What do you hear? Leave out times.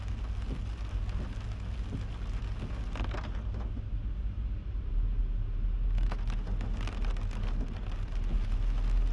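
Heavy rain falling on a moving car, with the car's low road and engine rumble underneath.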